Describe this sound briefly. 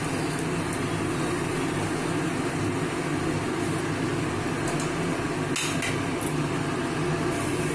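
Leaf fritters frying in oil in a kadai, a steady hiss and hum throughout.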